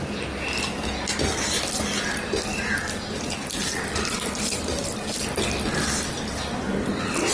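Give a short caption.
Close-miked wet chewing and lip-smacking of rice and curry eaten by hand, in irregular small clicks and squelches, with soft sounds of fingers working the rice on the plate.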